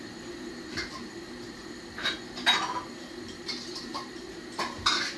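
Cutlery clinking and scraping against dishes, about half a dozen short clinks with the loudest about two and a half seconds in, over a faint steady low hum.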